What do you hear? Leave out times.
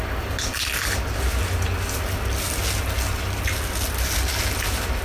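Close-up eating sounds of someone chewing chicken adobo: wet chewing and lip smacks, with scattered short sharp clicks, over a steady low hum.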